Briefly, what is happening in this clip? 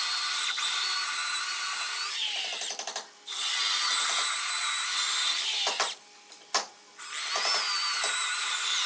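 Corded electric hand drill boring holes into thick hardwood, its motor whine wavering in pitch as the bit bites into the wood.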